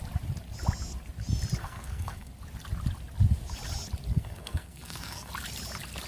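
Shallow muddy water sloshing and dripping as hands grope through a ditch bottom for fish, with soft splashes now and then. Short high chirps repeat about six times over it.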